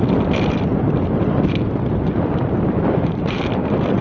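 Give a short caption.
Wind buffeting the microphone while riding a bicycle along a paved trail: a loud, steady rushing rumble.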